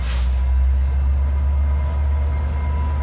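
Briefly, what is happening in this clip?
Exo EMD F59PHI diesel locomotive passing at speed with its passenger coaches.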